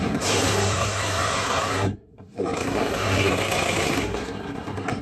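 Benchtop drill press running with a 60 mm hole-boring bit cutting a disc out of cork-faced scrap wood: a steady motor hum under a loud, rasping cutting noise. The sound cuts off briefly a little over one and a half seconds in, then the cutting picks up again and fades near the end.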